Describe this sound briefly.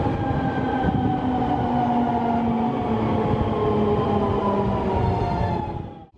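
Electric commuter train approaching and pulling in.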